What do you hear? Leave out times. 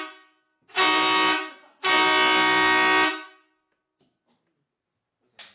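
Twin-trumpet pneumatic air horn, a railroad-style horn fed by a compressed-air hose, sounding in loud blasts.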